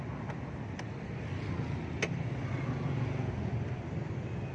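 Steady street traffic noise, with three short clicks, the loudest about one and a half seconds in.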